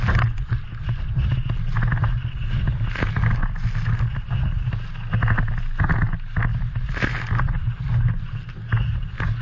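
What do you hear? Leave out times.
Sounds aboard a small inflatable sailing dinghy under way: a steady low wind rumble on the microphone, with frequent irregular splashes and slaps of water.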